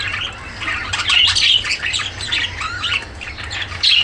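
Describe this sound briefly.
Budgerigars chattering: quick high chirps and warbles mixed with short harsh squawks, in busy runs with brief lulls.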